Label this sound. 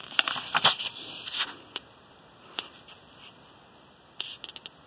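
book pages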